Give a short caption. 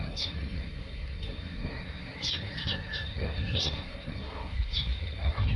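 Small birds chirping.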